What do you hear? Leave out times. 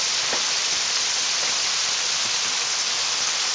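Pork chops and chopped onions sizzling in hot fat on a plow-disc pan (disco de arado): a steady, dense frying hiss with a few small pops.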